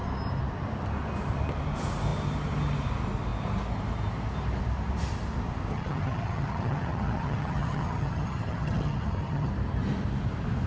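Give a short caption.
Hong Kong double-decker electric tram running along its street track, heard from on board: a steady low drone of the motors and wheels on the rails, with a few brief rattles and surrounding road traffic.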